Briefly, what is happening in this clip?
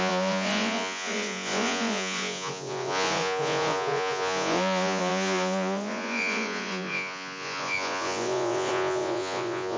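Rally car engines at full effort on a tarmac stage.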